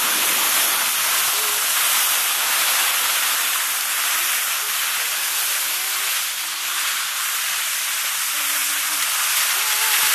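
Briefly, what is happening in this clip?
Skis sliding over snow: a steady hiss, with a few brief low rumbles of wind on the microphone.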